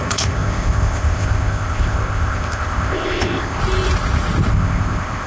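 Wind buffeting the microphone, heard as a low, uneven rumble. Two short low tones like a distant hoot come about three and a half seconds in.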